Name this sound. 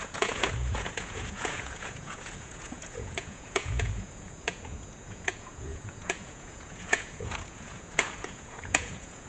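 animal chewing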